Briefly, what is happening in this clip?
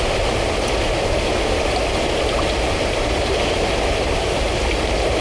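Steady rush of river water flowing, with a low rumble beneath it.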